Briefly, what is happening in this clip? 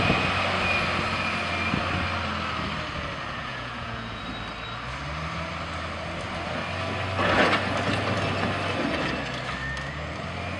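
Wheel loader's diesel engine running and revving up and down in pitch as it manoeuvres, with a few knocks.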